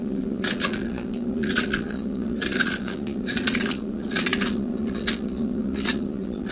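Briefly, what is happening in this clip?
A spoon scraping the seeds and pulp out of a halved cucumber in a run of short strokes.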